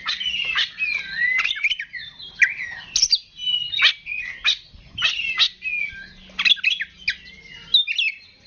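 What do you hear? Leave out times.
Oriental magpie-robin singing loudly and without pause: a long, varied run of whistles and warbles mixed with sharp clicking notes.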